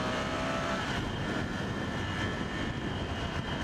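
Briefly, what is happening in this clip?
Ducati Monster 795's air-cooled L-twin engine accelerating hard through several gears, each climb in pitch broken off by a shift.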